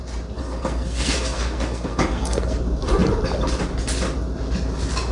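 A dog drinking water, then walking across a wooden floor, heard as a few soft irregular scrapes and knocks.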